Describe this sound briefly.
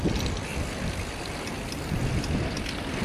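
Wind buffeting the microphone of a moving bicycle's handlebar camera, a rough low rumble, mixed with the bicycle's tyres rolling over brick paving.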